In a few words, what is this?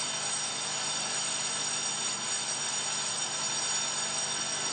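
departure bell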